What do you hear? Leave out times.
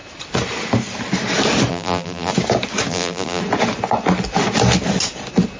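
A parcel being handled and unwrapped by hand.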